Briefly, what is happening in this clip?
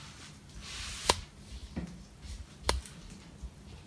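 Aluminium-based stovetop coffee maker with a ceramic top set down on a gas stove's metal grate.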